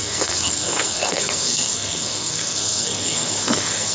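Steady high-pitched drone of a summer insect chorus, crickets or similar, with a few faint short chirps and light rustles over it.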